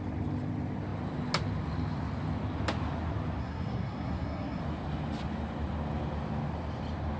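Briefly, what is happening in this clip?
Steady motor-vehicle traffic noise with a low engine hum. A few sharp taps break through it.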